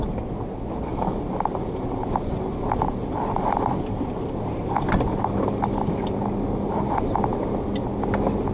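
Suzuki Jimny's engine running at low speed as it crawls over rocks, heard from inside the cabin, with scattered short clicks and knocks from the vehicle jolting over the stones.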